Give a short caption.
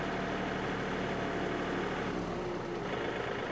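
Yanmar CT226 compact tractor's diesel engine running steadily, with its raised rotary tiller spinning free in the air.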